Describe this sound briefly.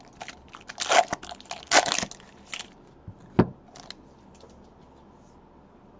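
Foil wrapper of a trading-card pack being torn open and crinkled.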